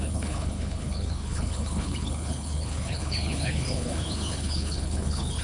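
Outdoor ambience: a steady low hum under faint, scattered chirps of small birds, busiest in the middle.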